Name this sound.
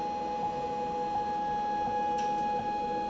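stepper motor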